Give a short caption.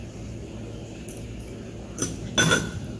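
Metal spoons and forks clinking against ceramic bowls during a meal: about eight scattered clinks.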